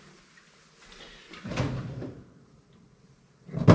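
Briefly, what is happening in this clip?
Workshop handling knocks and clunks: a small carburetor is set down on the workbench and other things are moved about.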